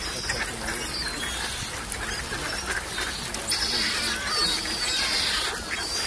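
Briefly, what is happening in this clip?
Crowded mixed flock of waterbirds (mallards, coots and mute swans) calling over one another, a dense, continuous chatter of many short overlapping calls and high chirps.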